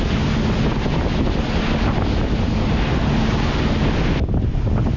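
Wind buffeting the microphone on a tour boat running at speed, over the rush of its wake spraying alongside and a low steady engine hum. The hiss drops off suddenly about four seconds in.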